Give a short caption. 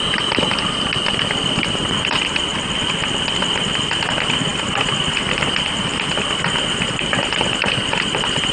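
Wood campfire crackling: logs burning with irregular sharp pops and snaps over a steady hiss.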